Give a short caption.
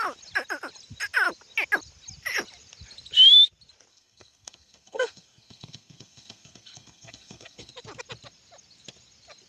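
Grey francolin giving a quick run of short calls, each falling in pitch.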